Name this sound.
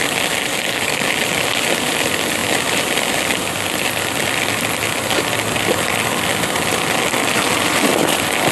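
background noise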